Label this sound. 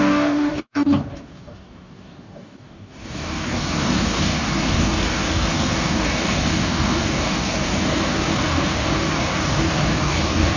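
vacuum kiln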